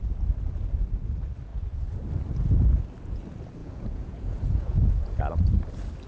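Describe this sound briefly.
Wind gusting across the microphone in uneven low rumbles, with choppy waves lapping against the boat.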